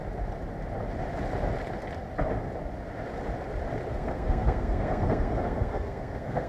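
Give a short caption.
Typhoon wind gusting through a loquat tree, its leaves thrashing, with rain.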